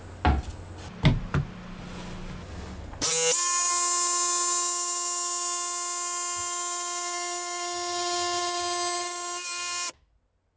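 A few knocks of wood as a board is laid down, then about three seconds in a Makita JV184D 18 V cordless jigsaw starts and runs with a steady whine, cutting through a thin board; it stops suddenly near the end.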